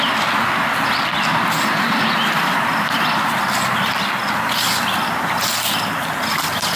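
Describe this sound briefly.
Footsteps walking through grass, with scattered soft clicks and knocks, over quiet outdoor background sound.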